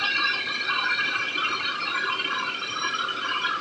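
Engine coolant trickling steadily out of the car's radiator as it is drained to lower the coolant level.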